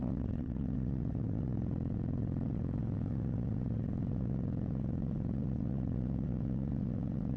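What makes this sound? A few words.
motorcycle engine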